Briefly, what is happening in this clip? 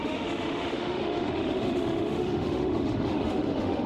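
F-16 Fighting Falcon jet engine at full display power as the fighter flies past overhead: a loud, steady jet roar with a faint shimmering whine above it.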